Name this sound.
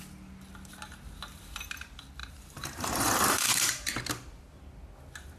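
toy cars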